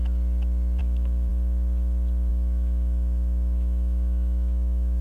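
Steady electrical mains hum with a low buzzy stack of overtones, and a few faint, irregular light ticks.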